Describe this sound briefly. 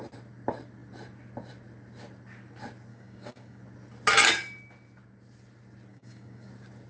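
Light taps and scrapes of a knife on a wooden cutting board as slits are cut into a raw pie crust.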